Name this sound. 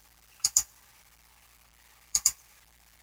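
computer mouse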